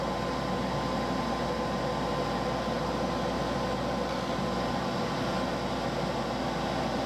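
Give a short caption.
Skate sharpening machine running steadily, its motor and grinding wheel making a constant whirring hum while a clamped skate blade is worked along the wheel.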